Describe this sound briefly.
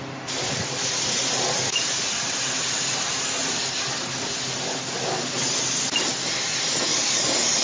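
Cordless drill boring holes into the edge of a wooden table top with a twist bit, in several short runs that start and stop abruptly, the motor's whine briefly rising and falling in pitch.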